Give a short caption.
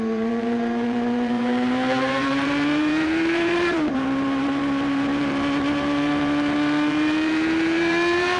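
Yamaha YZF-R6's inline-four engine through an aftermarket SC-Project exhaust, running at steady part throttle with its pitch drifting slowly up and down.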